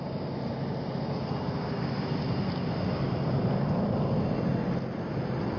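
A road vehicle driving past: a steady rush of engine and tyre noise that builds to a peak about three and a half to four and a half seconds in, then eases a little.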